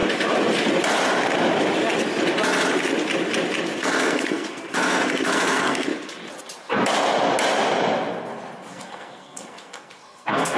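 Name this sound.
gunfire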